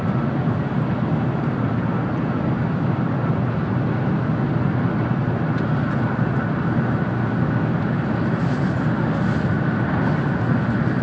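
Running noise of an N700-series Shinkansen heard from inside the passenger cabin: a steady rumble and rush with a faint, steady high whine above it.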